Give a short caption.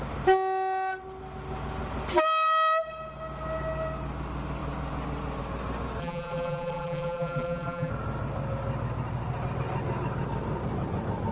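D1 diesel multiple unit's diesel engine running steadily as the train rolls past, growing slowly louder.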